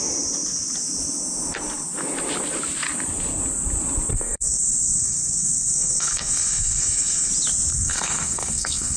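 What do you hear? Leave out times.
Steady high-pitched insect buzz.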